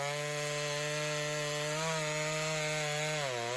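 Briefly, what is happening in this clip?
Two-stroke chainsaw cutting through a large round of firewood.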